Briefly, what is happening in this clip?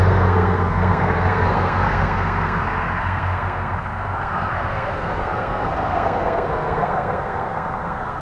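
Road traffic going by.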